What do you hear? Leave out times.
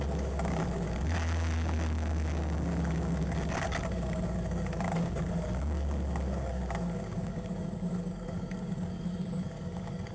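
Motorcycle engine running at road speed, heard from the bike itself with heavy wind noise on the microphone.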